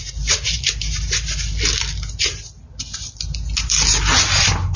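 Pages of a picture book being handled and turned: paper rustling and scraping in a run of short rasps, the loudest a bit under four seconds in as the page is flipped over.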